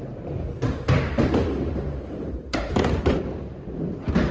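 Skateboards knocking and slapping on the ground and ramps, seven or so sharp thuds and clacks in quick groups over a low rolling rumble.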